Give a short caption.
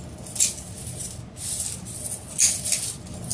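Scissors snipping raffia strands on a deco mesh wreath in scattered single cuts, a few clearly louder than the rest, with quiet handling of the mesh between.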